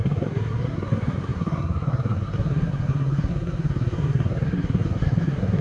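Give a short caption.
Kawasaki Versys 650's parallel-twin engine through a Giannelli aftermarket exhaust while riding.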